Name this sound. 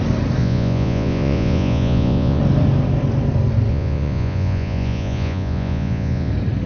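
road traffic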